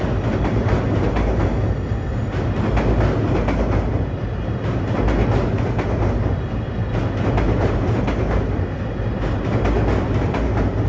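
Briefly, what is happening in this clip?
JR Freight M250 series Super Rail Cargo electric freight train rolling steadily past, a loud continuous rumble.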